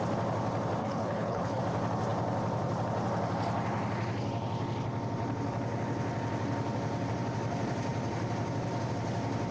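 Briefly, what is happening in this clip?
EMD 645 V12 diesel engine of a Class M6 (EMD G22M) diesel-electric locomotive running steadily and loudly while hauling a train, heard up close beside the engine-compartment louvres.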